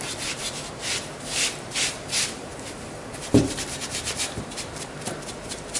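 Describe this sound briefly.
Damp sponge rubbing over a freshly grouted mosaic and the edges of its wooden base in short repeated strokes, wiping away the excess grout.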